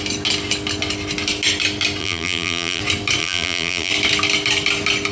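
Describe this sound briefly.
A fork beating raw egg in a small ceramic bowl.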